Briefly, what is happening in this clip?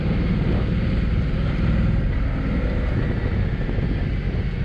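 Ducati motorcycle engine running at low speed as the bike rides along, with a steady rush of wind and road noise.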